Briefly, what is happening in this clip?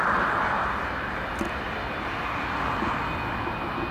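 Antonov An-124's four D-18T turbofan engines running at taxi power: a steady jet rush with a thin high whine on top.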